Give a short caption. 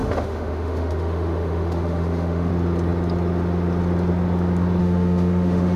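Vehicle engine running steadily while climbing a mountain road.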